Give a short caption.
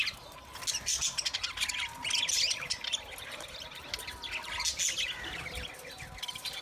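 A flock of budgerigars chirping over one another in a steady stream of short, high calls.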